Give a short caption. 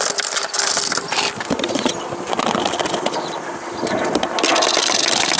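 Hand tools and parts being worked under a car's hood: scattered clicks and scrapes.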